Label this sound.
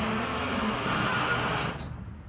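garage door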